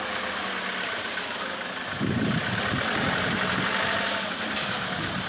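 Safari vehicle's engine idling steadily, with a brief louder low rumble about one and a half seconds in and a few faint sharp clicks now and then.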